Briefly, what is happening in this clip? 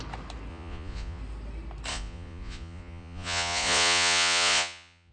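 Cordless impact wrench running in a gearbox casing bolt.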